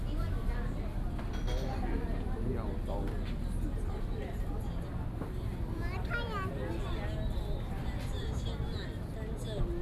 廟東夜市, Fengyuan Dist., Taichung City - food court
food court, Alleyways
Taichung City, Taiwan, 22 January 2017